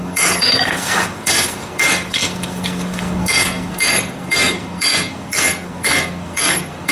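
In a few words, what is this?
hammer on anvil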